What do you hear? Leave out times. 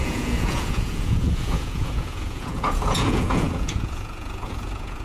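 Swaraj 843 XM tractor's three-cylinder diesel engine running steadily as it tows a tipping trailer forward with the bed raised, dumping soil.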